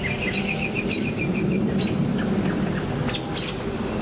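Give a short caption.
Birds chirping and giving short trilled calls again and again over a steady outdoor noise bed.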